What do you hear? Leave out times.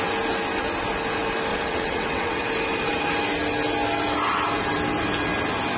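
Falcon CNC lathe and its automatic part loader running with a steady machine drone and several constant tones.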